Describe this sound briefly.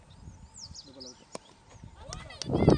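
Calls and shouts from people at an open-air cricket match.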